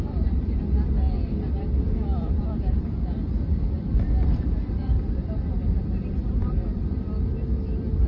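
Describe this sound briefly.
Jet airliner cabin noise during taxiing after landing: the engine running at low power heard from a seat over the wing, a steady low rumble.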